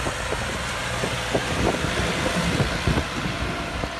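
Tractor engine running steadily under load as it pulls a disk tiller through the soil, with irregular knocks and clatter from clods and stones striking the discs.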